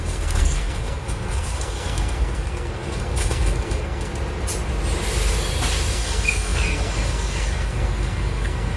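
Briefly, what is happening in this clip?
Scania N280UD double-decker bus with its Scania DC09 CNG engine and Voith automatic gearbox, heard from the upper deck.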